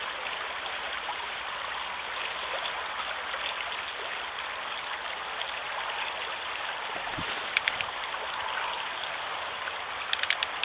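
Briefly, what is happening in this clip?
River water flowing past the bank, a steady rushing.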